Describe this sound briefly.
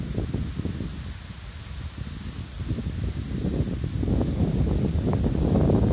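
Wind buffeting the microphone, a loud low rumble that swells and dies away in gusts.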